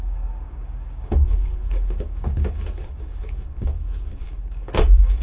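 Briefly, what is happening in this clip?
A cardboard trading-card hobby box being handled and opened: scattered taps, scrapes and rustles of cardboard.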